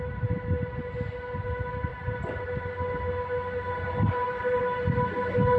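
Freightliner E6ACTd Dragon electric locomotive approaching with a freight train: a steady high whine over a low rumble of wheels on rail, both growing louder as it nears.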